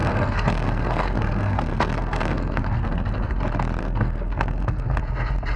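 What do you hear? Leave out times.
Off-road race car driving hard over a rough desert dirt track: steady engine drone under loud rattling and sharp knocks from the rough ground.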